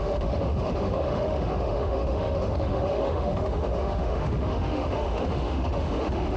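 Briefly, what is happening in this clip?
Paris Métro MP89CA rubber-tyred train running steadily at speed through a tunnel, heard from inside the car. Under a rumble of tyres and running gear, a steady mid-pitched motor whine holds one pitch; the recordist thinks this motor sound is odd for this train.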